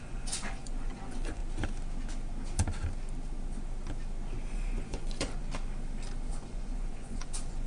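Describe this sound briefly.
Handling noise: scattered light clicks and taps as a cardboard display box is moved about.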